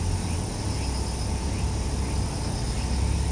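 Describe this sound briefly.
Outdoor ambience.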